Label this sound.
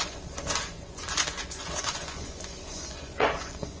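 handling noise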